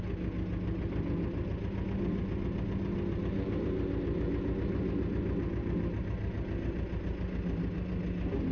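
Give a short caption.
Tractor's diesel engine running, heard from inside the cab as the tractor is driven.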